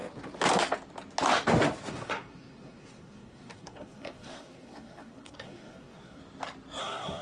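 Plastic blister packaging crackling in two loud, short bursts as a plastic toy is handled, followed by a few faint clicks of hard plastic toy parts turned in the hands and a short soft hiss near the end.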